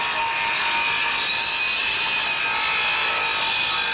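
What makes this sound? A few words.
circular saw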